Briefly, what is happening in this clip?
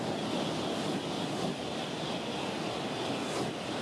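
Shinkansen bullet trains passing at high speed.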